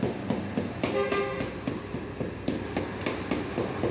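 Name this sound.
dough docker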